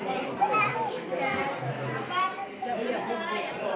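Background chatter of many overlapping voices, children's among them, talking and calling in a large echoing hall.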